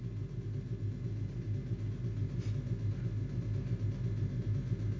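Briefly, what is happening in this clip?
Steady low rumble from a documentary soundtrack played back through a lecture hall's speakers, starting abruptly as playback begins.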